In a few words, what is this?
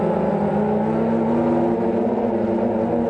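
drone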